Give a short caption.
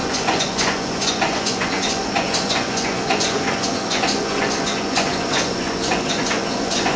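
OO gauge model train coaches rolling along the track, their wheels clicking over the rail joints in a rapid, uneven ticking, over a faint steady hum.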